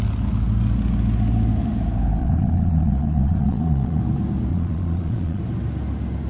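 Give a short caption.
V8 pickup truck engine running, with a low note that shifts a little in pitch as it goes.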